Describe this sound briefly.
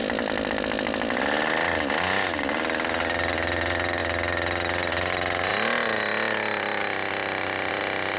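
A few faint clicks.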